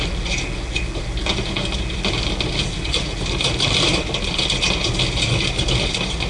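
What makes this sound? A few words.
background noise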